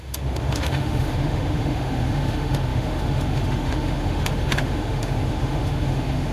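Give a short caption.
The 2012 Toyota Corolla's heater/air-conditioning blower fan, switched on at the fan-speed dial, blowing steadily and loudly.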